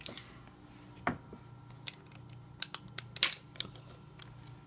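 Scattered clicks and crinkles of small plastic tubs of concentrated beef stock being handled and opened by hand, with a louder snap about a second in and the sharpest one about three and a half seconds in.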